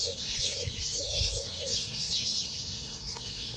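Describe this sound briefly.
Dense, continuous chorus of high-pitched bird chirping.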